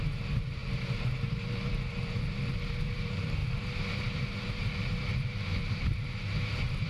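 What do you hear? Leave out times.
A racing powerboat's engines run hard at speed, mixed with heavy wind and water rush on a deck-mounted microphone.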